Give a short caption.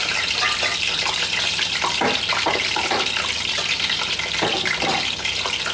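Aubergine slices shallow-frying in hot oil in a stainless steel pan: a steady sizzle with scattered pops and crackles.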